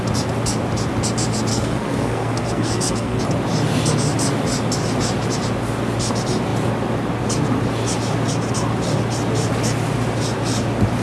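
Felt-tip marker scratching faintly across paper in many short strokes while Chinese characters are written, over a low steady hum.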